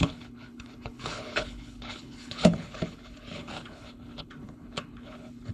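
Handling noise under a generator as its small drain plug is removed with a socket wrench and the oil let out: a plastic catch bin rubbing and scraping against the metal underside, with a few sharp knocks. A steady low hum runs underneath.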